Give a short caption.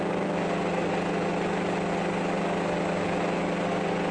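Small multirotor drone's electric motors and propellers running at a steady hover, a constant buzzing hum that holds one pitch.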